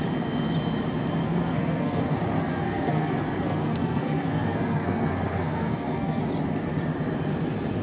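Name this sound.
aircraft engine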